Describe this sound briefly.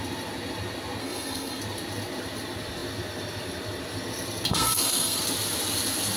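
Minced meat cooking in a little water in a wok over a gas flame.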